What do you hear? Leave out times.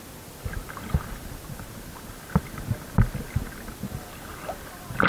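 Sea water sloshing and splashing at the surface around a camera dipping in and out of the water: scattered small splashes and knocks.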